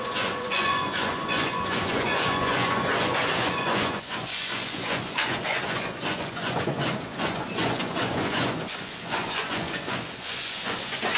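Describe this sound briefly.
Steam locomotive hissing in long bursts of escaping steam.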